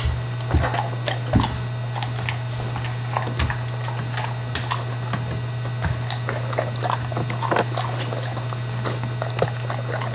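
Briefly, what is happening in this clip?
Large dog (a Bouvier des Flandres) chewing treats and shifting about.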